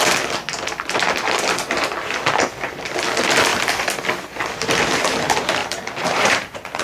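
Plastic poly mailer bag rustling and crinkling in irregular bursts as it is handled and pulled open.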